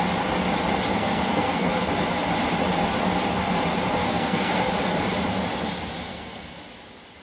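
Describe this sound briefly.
Steam boiler blowing down: boiler water and steam rushing out under pressure through the blowdown valve and pipe in a loud, steady rush.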